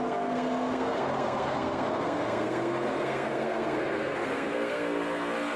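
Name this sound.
race car engine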